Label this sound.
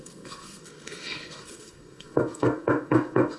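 bread crust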